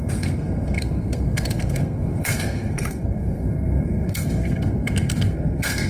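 A steady low rumble with scattered sharp clicks and two louder, ringing cracks, about two and five and a half seconds in.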